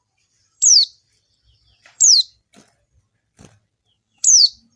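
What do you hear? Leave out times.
Female white-eye (pleci) calling.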